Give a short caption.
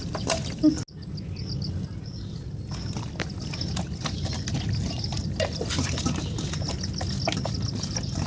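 Wet squelching and smacking of a hand kneading masala-marinated raw chicken pieces in a stainless steel bowl, many small irregular squishes, with a high pulsing trill in the background.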